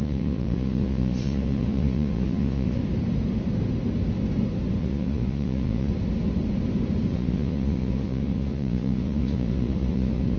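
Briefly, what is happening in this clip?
Steady low rumble of engine and airflow noise inside a jet airliner's cabin during its descent on approach to landing.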